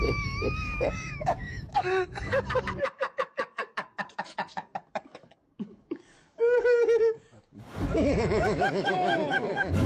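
Human laughter: a quick run of rhythmic "ha-ha-ha" pulses that speed up and fade out about halfway through, then more laughing with a wavering pitch near the end.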